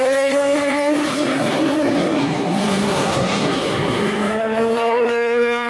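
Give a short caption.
Several classic superbike racing motorcycles passing one after another. Their engines rev up and back off as they brake into and accelerate out of tight corners, so the pitch keeps rising and falling.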